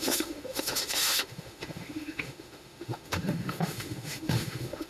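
Asus A46C laptop being shut and turned over on a table: a handful of soft plastic knocks and short rubbing scrapes, the loudest knock about four and a half seconds in.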